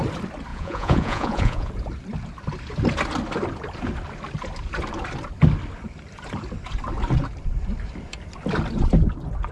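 Small boat drifting on choppy water: water slapping at the hull, with wind buffeting the microphone and irregular knocks, the sharpest about five seconds in.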